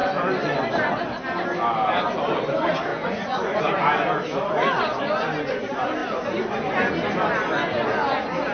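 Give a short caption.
Indistinct chatter of a seated audience, many voices talking among themselves and overlapping at a steady level.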